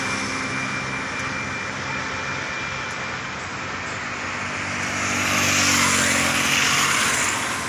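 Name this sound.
highway traffic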